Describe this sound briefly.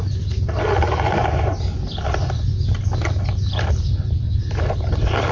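Plastic toy excavator pushed by hand over loose dirt, its tracks scraping and crunching in spells, with short chirping calls in the background.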